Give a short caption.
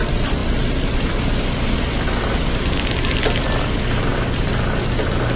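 Steady faint background hiss of room tone, with a few faint clicks.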